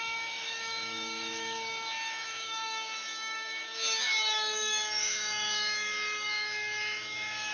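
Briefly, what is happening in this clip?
Skil 100 electric hand planer running as it takes passes across a foam surfboard blank, a steady motor whine over a rasping cut.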